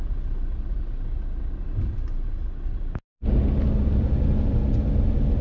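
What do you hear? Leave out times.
Camper van rumbling along heard from inside the cab: steady low engine and road noise.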